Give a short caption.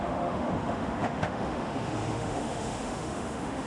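City street traffic noise.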